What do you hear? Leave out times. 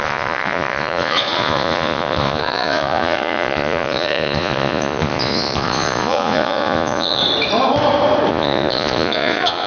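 Live basketball game in a gym: the ball bouncing on the court, with players and spectators calling out.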